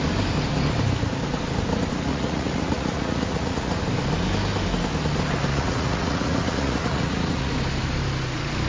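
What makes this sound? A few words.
dirt bike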